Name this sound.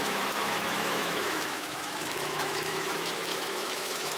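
frying oil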